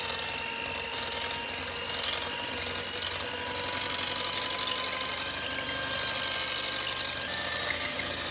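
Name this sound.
hand mixer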